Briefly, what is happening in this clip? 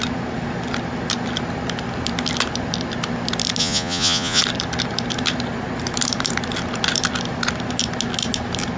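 Vintage Transformers G1 Hot Rod toy being transformed by hand.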